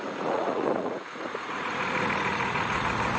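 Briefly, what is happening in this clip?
Diesel engine of a large tour coach idling steadily.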